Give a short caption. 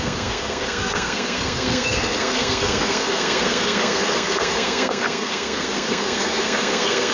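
A large honeybee colony buzzing steadily and loudly as its nest is opened and its comb cut out.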